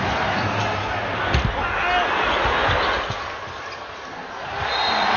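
Arena crowd chatter, with a basketball bouncing a few times on the hardwood court about one and a half to two and a half seconds in.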